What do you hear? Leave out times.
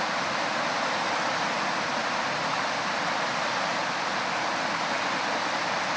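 Brook water rushing over a low dam spillway and churning into white-water rapids below: a steady, unbroken rush of falling water.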